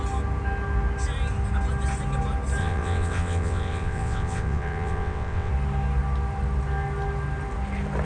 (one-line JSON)
{"title": "Stadlerstraße, Linz, Austria - 12noon Saturday siren plus bells and rap on a phone", "date": "2020-09-12 11:58:00", "description": "Every Saturday at noon Linz tests its warning sirens - a sound heard city wide. The 12 o'clock bells ring at the same time. At this place in Bindermichl Park they all sound from the mid distance. Rap playing from a kid's phone is nearer, as is the shuffling of his feet on gravel. There is a strong wind from the south blowing autobahn roar towards this spot.", "latitude": "48.27", "longitude": "14.30", "altitude": "283", "timezone": "Europe/Vienna"}